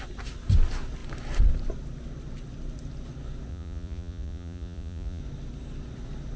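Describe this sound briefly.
Handling noise from a camera being moved and set down on a wooden floor.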